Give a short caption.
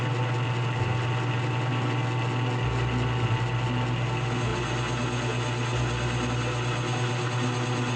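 Drill press motor running steadily, spinning a fabric buffing wheel, with a strong low hum.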